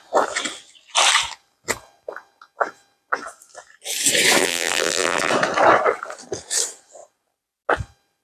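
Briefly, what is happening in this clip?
Polyester tent groundsheet rustling and flapping in bursts as it is shaken out and spread flat, with short crunching footsteps on gravel between.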